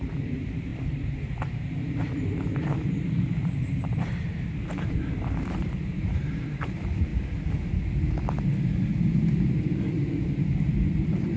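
Steady low outdoor rumble with scattered light clicks of footsteps and twigs on a woodland dirt path.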